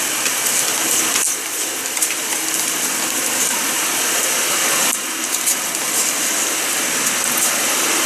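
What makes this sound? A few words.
machine noise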